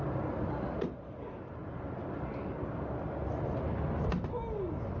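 Two sharp knocks about three seconds apart, one a little over half a second in and one past the middle, from bean bags landing on a cornhole board, over a steady outdoor background hum.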